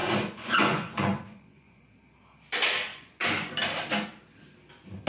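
A metal poker jabbing and scraping at burning logs inside an open wood-burning stove, knocking against the stove: a string of irregular knocks and scrapes.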